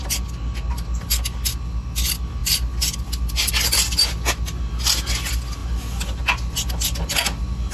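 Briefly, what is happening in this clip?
Scattered metallic clicks and clinks of hand tools and parts while a truck's front wheel and brake hardware are taken off, over a steady low hum.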